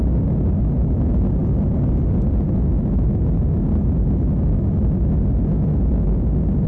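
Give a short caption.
Steady, loud jet-engine noise and rumble of an Airbus A320 airliner moving along the runway, heard from inside the passenger cabin, deepest in the low range.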